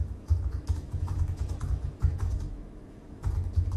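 Typing on a computer keyboard: a quick, quiet run of key clicks, a short pause, then a few more keystrokes near the end.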